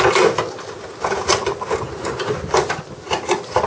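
Irregular clicks, knocks and small scrapes of a computer's front USB circuit board and its plastic guides being worked up and out of the steel chassis. The loudest cluster comes just after the start.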